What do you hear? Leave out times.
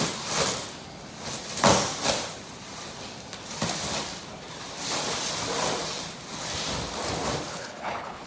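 Cardboard, tape and plastic bubble wrap being cut and pulled off a packed car seat: irregular rustling, crinkling and tearing with scattered knocks.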